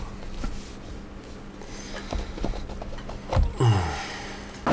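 Hands handling a Panini Flawless cardboard card box: small clicks and rustles, then the lid sliding off the box with a brief falling scrape about four seconds in, and a sharp knock near the end.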